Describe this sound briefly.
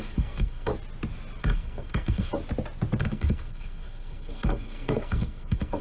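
Typing on a laptop keyboard.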